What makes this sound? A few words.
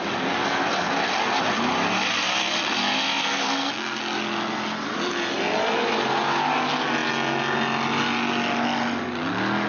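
race car engine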